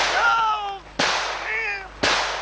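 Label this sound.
gunshot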